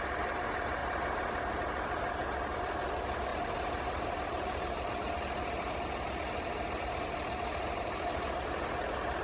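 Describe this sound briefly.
Underfloor diesel engine of a Class 170 Turbostar unit, an MTU six-cylinder, idling steadily at close range with a regular low throb.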